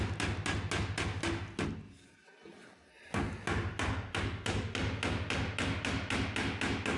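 Hammer driving finish nails through aluminum fascia into the wood fascia board: a quick, even run of sharp strikes, about four a second, that stops for about a second a little over one and a half seconds in, then starts again.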